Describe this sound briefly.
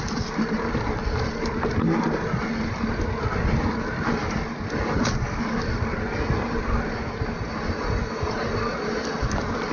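An electric mountain bike being ridden, with a steady hum, rough wind noise on the microphone, and scattered sharp knocks and rattles from the bike over bumps.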